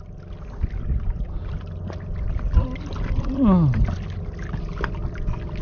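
Seawater splashing and dripping at an outrigger boat's side as a fishing handline is hauled in hand over hand, with a short falling vocal groan about three and a half seconds in.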